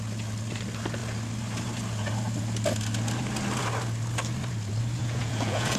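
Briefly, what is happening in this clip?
Jeep Wrangler JK engine running at low crawling speed with a steady low hum, while its big off-road tyres crunch and crackle over sandstone rock and grit. The sound grows a little louder and the crackling busier as the Jeep comes nearer.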